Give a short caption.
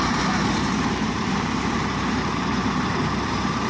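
Engines of a rice combine harvester stuck in mud and of the tractors chained up to tow it, running steadily.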